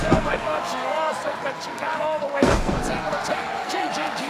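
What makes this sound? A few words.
wrestling ring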